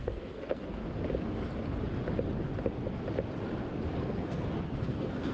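Steady wind noise on the microphone over sea waves washing against a rock shelf.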